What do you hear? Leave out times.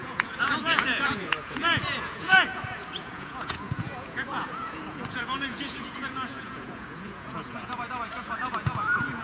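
Distant players' shouts and calls across an outdoor football pitch, with a few sharp knocks.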